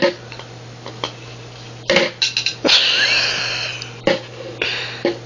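Hard plastic stacking-toy rings clacking and knocking against the toy's post and base as they are handled, in a string of separate sharp clicks, several close together about two seconds in. About three seconds in comes a brief higher, noisy sound lasting about a second.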